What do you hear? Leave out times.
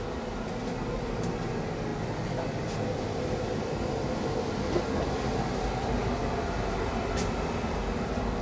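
Steady low rumble with a faint hum and a few light clicks: the handling noise of a handheld camera rig carried while walking.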